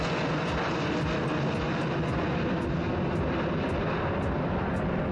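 Airbus Beluga XL's two Rolls-Royce Trent 700 turbofan engines climbing out after takeoff: a steady, even jet noise.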